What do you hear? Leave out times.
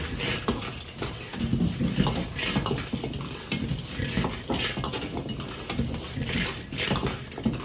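Smooth river stones tossed and stirred in a wok, clattering against the metal and the ladle while the oil sizzles.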